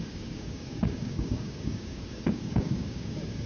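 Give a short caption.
Fireworks shells bursting: a string of sharp, irregular bangs, about half a dozen.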